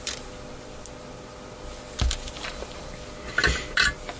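A few small clicks and knocks as a circuit board with its metal front panel is handled and turned in a plastic PCB holder; the two loudest come close together near the end.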